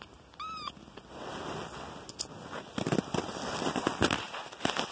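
A young kitten gives one short, high-pitched mew about half a second in. After it come soft rustling and crackling sounds as the kittens squirm against each other and the blanket.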